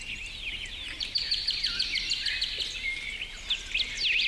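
Several songbirds chirping and singing, with a fast run of repeated notes about a second in and quick sweeping calls near the end.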